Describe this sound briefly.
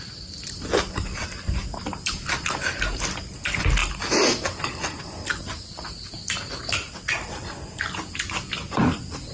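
Close-miked wet chewing and mouth smacking on mutton curry and rice, with sticky clicks of fingers working the food.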